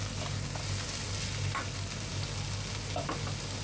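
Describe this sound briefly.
Chopped onions sizzling in hot oil in a nonstick kadhai as they are stirred with a silicone spatula. A few sharp clicks stand out.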